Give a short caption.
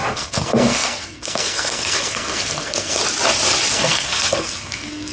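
Packaging of a pair of motorcycle mirrors being handled and opened.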